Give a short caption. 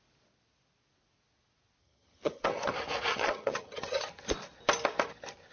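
Kitchen clatter of pots, pans and utensils being handled at a stove.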